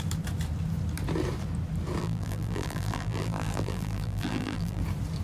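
Biting into and chewing crisp Oreo chocolate sandwich cookies: scattered small crunches and clicks over a steady low hum.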